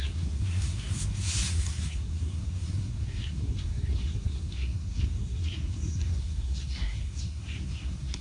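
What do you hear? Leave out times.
Outdoor ambience dominated by a steady low rumble.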